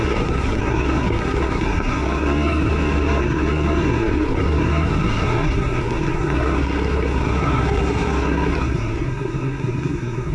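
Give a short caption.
ATV engine running as the quad rides along a rough dirt trail.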